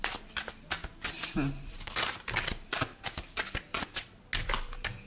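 A tarot deck being shuffled by hand: a rapid, irregular run of crisp card snaps and flicks, with a short 'hmm' about one and a half seconds in.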